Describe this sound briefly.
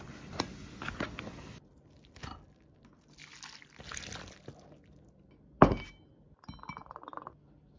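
Plastic sachets rustling and crinkling as they are pulled out of a cardboard instant-noodle box.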